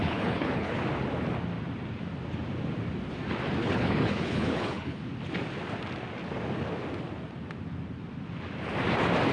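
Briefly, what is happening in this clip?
Small ocean waves breaking and washing up a sandy beach.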